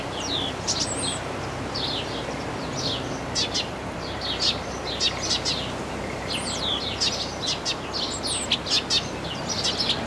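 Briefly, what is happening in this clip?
Eurasian tree sparrow singing.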